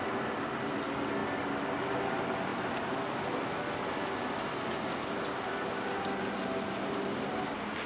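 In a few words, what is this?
ambient noise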